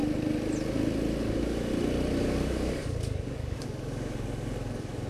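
Motorcycle engine running while being ridden, easing off about three seconds in, with two faint ticks soon after.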